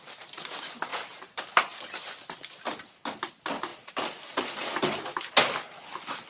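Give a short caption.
Dry palm fronds and undergrowth rustling and crackling, with many sharp snaps and knocks, as palm leaves are cut with a long bladed pole and handled.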